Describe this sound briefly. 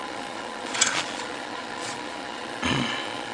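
A steady machine-like hum with a hiss.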